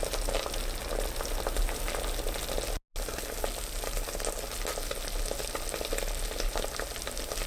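Barbecue sauce sizzling and bubbling around pork ribs in an Instant Pot Lux Mini's stainless steel inner pot on the sauté setting, with many small pops and spits: the sauce is reducing and caramelizing onto the ribs. A very short break in the sound about three seconds in.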